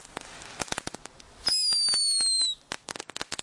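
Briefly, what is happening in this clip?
Original Fireworks Ground Mouse firecrackers going off: sharp crackling pops.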